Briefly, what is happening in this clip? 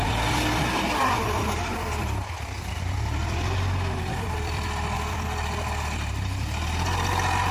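Tractor's diesel engine running steadily under load while the front-end loader works, its note rising and falling as the bucket is driven and lifted.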